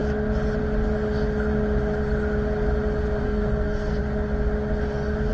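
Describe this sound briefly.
Steady mechanical drone of an airliner pushback with a towbar tug: a low rumble with a constant hum on top, level and unchanging.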